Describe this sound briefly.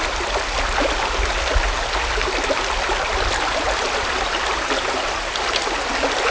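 Shallow stream water running, a steady rush with fine trickling.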